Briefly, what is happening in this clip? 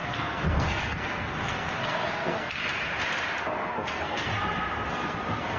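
Ice hockey play around the net: skates scraping and sticks clacking on the ice.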